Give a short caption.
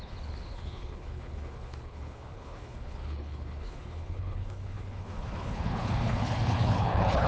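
Outdoor road-traffic noise.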